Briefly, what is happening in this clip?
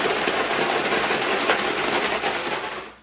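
Chocolate- and peanut-butter-coated cereal shaken with powdered sugar in a plastic zip-top bag.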